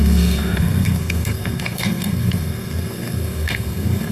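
Light scattered clicks and ticks of a small eyeglass screwdriver working the screws of a Pentax DA 18-55mm WR lens's metal rear mount, the sharpest two about two seconds in and near the end, over a low steady hum.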